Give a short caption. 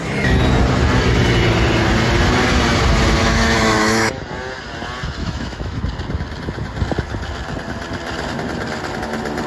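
Piaggio Zip scooter with a swapped-in 125cc Piaggio Runner engine revving and pulling away.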